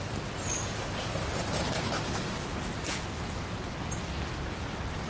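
A crow foraging at food on a log: a few sharp taps and clicks, three of them close together in the middle, with two faint high chirps.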